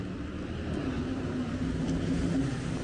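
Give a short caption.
City street traffic: a steady low rumble of vehicles.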